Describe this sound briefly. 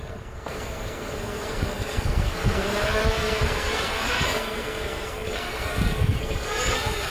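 Small quadcopter drone buzzing steadily, its pitch rising and falling as the propellers speed up and slow down while it manoeuvres.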